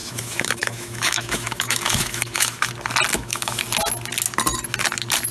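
Clear plastic parts bags crinkling, with the small metal parts of an electric-starter rebuild kit (spring, gear, clip, washer) clicking and clinking as they are handled and set down on a wooden workbench. A steady low hum runs underneath.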